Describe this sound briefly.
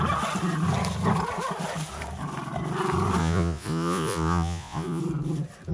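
A miniature schnauzer and a larger white dog growling in play as they tug at a toy together: low, rumbling growls in long runs with a few short breaks.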